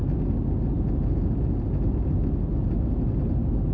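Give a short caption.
Steady cabin noise of an Airbus A220 in flight, heard inside the cabin: an even, deep rush of airflow and its Pratt & Whitney PW1500G geared turbofan engines running at a constant setting.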